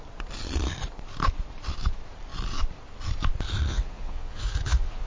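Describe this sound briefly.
Carving knife shaving a wooden scoop by hand: a run of short, irregular slicing strokes, with an occasional sharper click as a chip breaks away.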